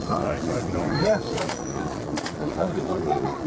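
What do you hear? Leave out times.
Passengers chatting inside a vintage AEC Regal IV RF single-deck bus, over the steady low drone of the bus's diesel engine and running gear.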